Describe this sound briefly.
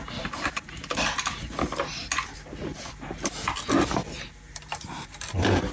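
Small hex screwdriver and screws clicking and tapping against an aluminium extrusion frame while the screws are driven and tightened, a scatter of light metallic clicks and rattles.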